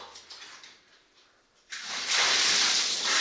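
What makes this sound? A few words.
water splash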